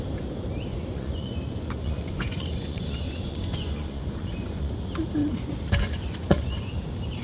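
A few sharp knocks of a drill rifle being spun and caught, two close together about five and a half seconds in, the second the loudest, over steady outdoor background noise with small birds chirping.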